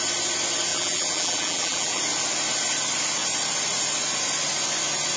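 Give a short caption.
Engine-driven generator set running steadily, its engine fed with gas from a biomass gasifier.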